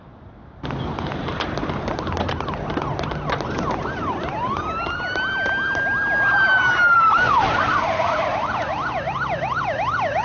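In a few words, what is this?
siren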